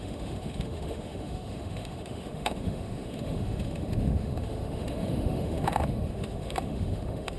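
Mountain bike rolling over a rocky dirt track: a steady rumble of tires on gravel with wind on the microphone, and a few sharp clacks from the bike, one a little under two and a half seconds in and another about five and a half seconds in.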